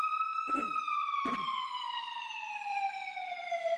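Ambulance siren in a slow wail: one long tone rises to its peak just under a second in, then falls slowly for about three seconds and starts to rise again near the end. Two short knocks sound about a second in and one and a half seconds in.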